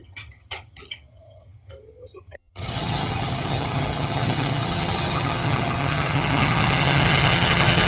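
Sonalika 750 DI tractor's diesel engine running steadily as it pulls a trolley loaded with sand, starting abruptly almost three seconds in and growing slowly louder as it comes closer. Before it, only faint scattered clicks.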